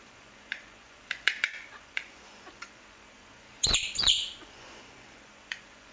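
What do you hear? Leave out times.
Baby macaque calling: a few short, high chirps.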